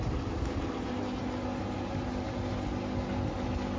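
A steady motor-like hum with several held tones over a low rumble, starting abruptly.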